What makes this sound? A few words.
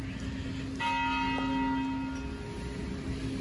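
bell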